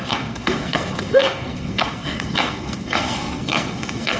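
A jump rope turning on an asphalt road: sharp slaps in a steady rhythm, one every half second or so, as the rope strikes the ground with each skip.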